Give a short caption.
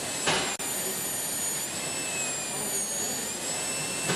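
High-speed air-turbine dental handpiece running continuously with water spray, a high whine over a steady hiss. The whine dips in pitch several times as the bur bears on the abutment tooth under cutting load.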